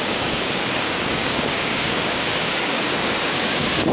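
Ocean surf breaking on a sandy beach: a steady rushing hiss that swells louder about three and a half seconds in.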